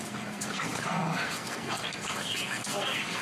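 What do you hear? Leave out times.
Big dogs and a puppy play-fighting, growling and yelping in short bouts, with scuffling between them.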